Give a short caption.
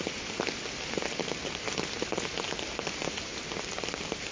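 Steady rain, an even hiss with many separate drops landing in sharp ticks.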